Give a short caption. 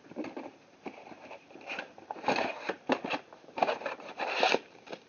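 Rummaging and handling things: irregular scrapes, rustles and knocks of objects being moved about.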